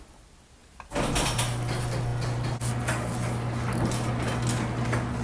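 Electric garage door opener running, a steady low motor hum with the door rattling and clicking along its track, starting about a second in and cutting off abruptly just before the end.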